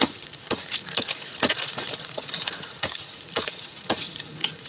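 Fox FX-611 Native fixed-blade knife, with a 17.5 cm blade, chopping into a dead log. About ten sharp strikes land at roughly two a second as the blade bites into the wood and sends chips flying.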